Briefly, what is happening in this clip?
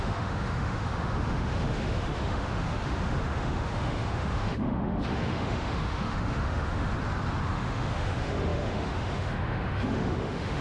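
Wingsuit flight: loud, steady wind rushing over the GoPro's microphone at flying speed.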